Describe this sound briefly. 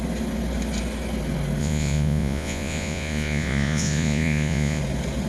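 Engine of the construction machine lifting the concrete bucket, running and shifting in pitch as it works.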